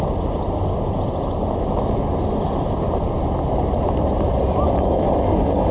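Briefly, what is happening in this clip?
Outdoor ambience.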